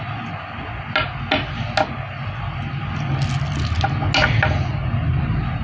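Neodymium magnet balls clicking as they snap together: a quick pair of clicks at the start, three single clicks between about one and two seconds in, and a short run of clicks around four and a half seconds in, over a low background hum.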